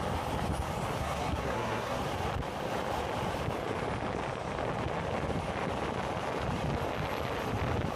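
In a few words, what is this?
motorcycle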